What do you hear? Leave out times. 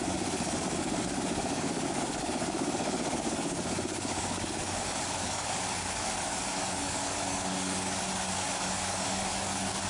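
Friendship Fountain's tall water jets spraying and splashing, a loud, steady rush of water.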